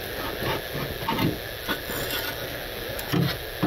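A few faint, scattered clicks and light knocks of handling, about five over the few seconds, over quiet room tone.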